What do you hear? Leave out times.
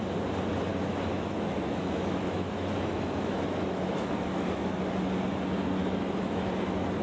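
Cabin noise of a Cessna Caravan in flight.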